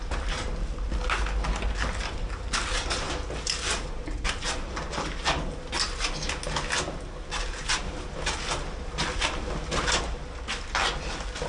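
Footsteps crunching and scuffing on grit and debris on concrete stairs, a few irregular steps a second.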